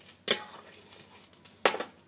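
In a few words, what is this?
dishes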